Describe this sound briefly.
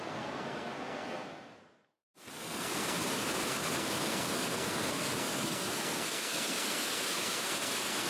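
Close-up rush of a large waterfall: a loud, steady roar of white water pouring over rock ledges.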